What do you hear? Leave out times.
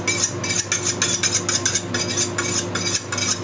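Chef's knife chopping parsley on a thick end-grain wooden chopping block.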